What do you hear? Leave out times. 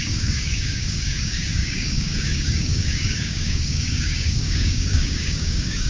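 Outdoor ambience: a steady, high-pitched insect drone with a constant low rumble underneath.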